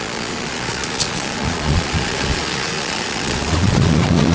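Wind buffeting the microphone of a rider on a moving electric unicycle: a low, gusty rumble that swells louder near the end.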